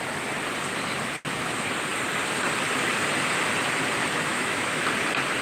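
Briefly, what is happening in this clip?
Heavy tropical-storm rain pouring down in a steady, even hiss.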